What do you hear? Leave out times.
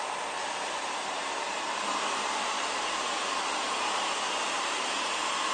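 LL-306 robot vacuum cleaner running, its suction fan and brushes giving a steady whir as it cleans a hard tile floor.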